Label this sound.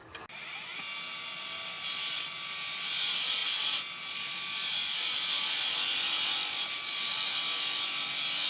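wood lathe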